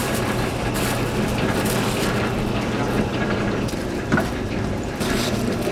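Aluminium foil crinkling as hamburgers are wrapped in it, over a steady machine hum, with one sharp knock a little past the middle.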